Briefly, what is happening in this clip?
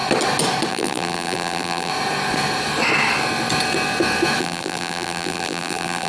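Aluminium mould plates handled and fitted together over cap-head-bolt guide pins on a wooden bench.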